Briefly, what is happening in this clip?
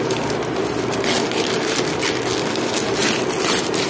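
Clear plastic shrink-wrap being torn and peeled off a phone box, crinkling in irregular bursts, with a few sharp taps.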